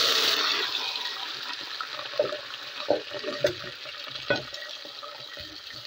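Fresh green peas poured into hot oil and fried onions in a metal pot set off a loud sizzle that fades over a couple of seconds to a steady frying hiss. A wooden spoon stirring them knocks against the pot four or five times in the middle.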